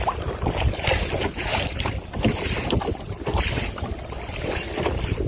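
Wind buffeting the microphone on a kayak on open water, an uneven low rumble with irregular splashy rushes.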